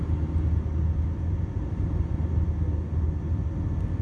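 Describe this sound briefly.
Airbus A320 cabin noise during the climb after take-off: the engines and the rushing air give a steady, loud low rumble through the fuselage, with faint steady tones above it.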